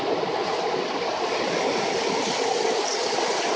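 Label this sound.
ocean surf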